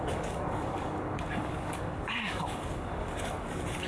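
A person cries out "Ow!" a little past halfway, a short cry that rises and then falls in pitch. The background is otherwise quiet, with one sharp click about a second earlier.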